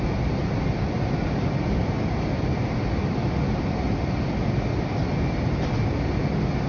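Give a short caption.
Steady cabin noise inside a Boeing 787-9 airliner climbing after takeoff: an even rush of engine noise and airflow at a constant level, without change.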